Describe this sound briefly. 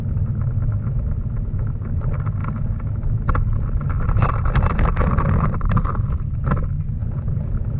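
Steady low rumble of a dog bike trailer rolling along a paved path, heard from inside the trailer, with scattered clicks and rattles from its frame as it goes over bumps.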